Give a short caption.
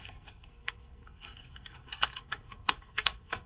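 Clear plastic blister package of jig heads being pried open by hand.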